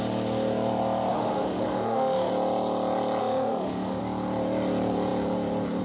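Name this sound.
race boat engine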